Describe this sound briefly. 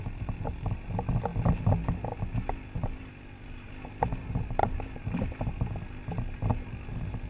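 BMW adventure motorcycle's engine running at low speed on a rough gravel road, with frequent irregular knocks and rattles as the bike and camera mount jolt over rocks.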